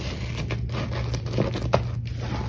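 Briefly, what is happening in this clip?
A sponge squeezed and kneaded by hand in thick wet Ajax cleanser paste, giving a dense run of small wet crackles.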